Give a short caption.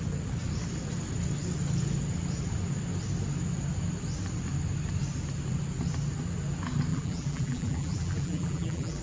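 Outdoor forest ambience: a steady low rumble under a high, steady insect drone.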